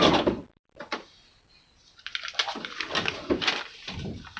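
Electric sewing machine stitching through vellum and paper with a fast, even needle rhythm, stopping about half a second in. After a short pause, the sewn vellum piece is handled, with irregular rustling and light clicks.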